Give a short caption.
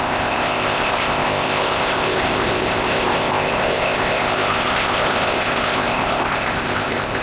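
Mitsubishi Fuso Fighter's 6D16 turbocharged inline-six diesel idling steadily.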